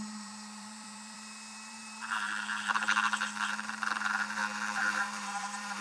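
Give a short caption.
Dremel rotary tool with a cutoff wheel spinning up to a steady high-speed whine.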